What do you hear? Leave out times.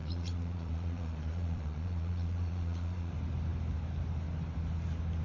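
A steady low mechanical hum, like an idling engine, runs throughout.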